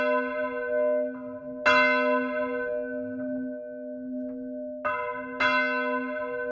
Rue de l'Église, Fontaine-Simon, France - Fontaine Simon - Église Notre Dame
Fontaine Simon (Eure et Loir)
Église Notre Dame
Volée manuelle